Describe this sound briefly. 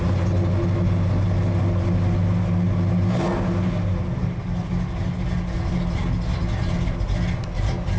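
Ford F100 pickup's engine running at idle after a cold start, having sat for about two months.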